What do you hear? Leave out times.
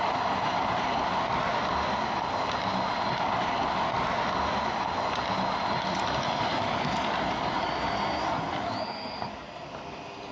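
Garden-scale LGB model train running along its track, heard from on board: a steady whir of the electric motor and gearing with a thin high whine that shifts in pitch, and occasional sharp clicks from the wheels on the rails.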